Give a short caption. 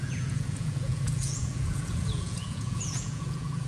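Birds giving short, high, downward-sweeping chirps at intervals over a steady low hum.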